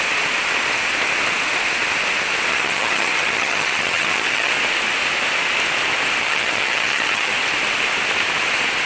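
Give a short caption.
Steady rain falling on rainforest foliage, a drizzle of big drops.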